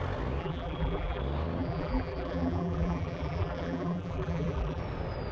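Kenworth K100 cabover's Cummins Big Cam 350 diesel revved up from idle and let back down. The turbocharger whine climbs to a high pitch, then falls away slowly near the end.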